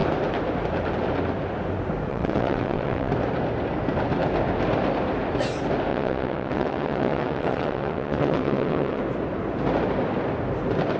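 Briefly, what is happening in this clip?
Large fireworks display going off without pause: bangs and crackles overlap into a steady rumble.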